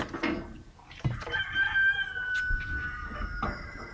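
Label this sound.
rooster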